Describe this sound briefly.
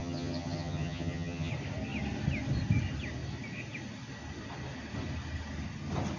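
Wind rumbling low and unevenly.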